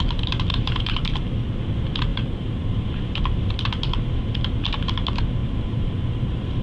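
Typing on a computer keyboard: quick runs of keystroke clicks in about five short bursts with pauses between, over a steady low background hum.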